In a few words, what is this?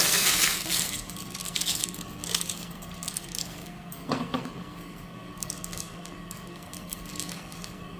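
plastic bag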